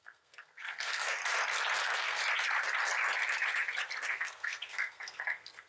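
Audience applauding: a burst of many hands clapping that starts about half a second in and gradually thins out toward the end.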